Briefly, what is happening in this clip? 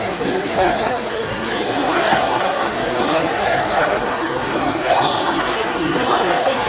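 Basketball being dribbled on a hardwood gym floor, over the steady chatter and calls of a crowd and players in a large gymnasium.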